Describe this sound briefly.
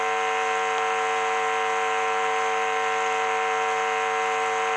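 A steady, unchanging drone of many held tones at once.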